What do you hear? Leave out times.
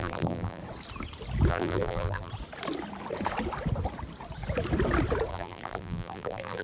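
Canoe paddle strokes.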